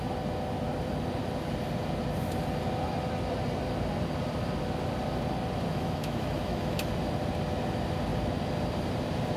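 Steady rumbling background noise with a faint, even hum and no distinct events.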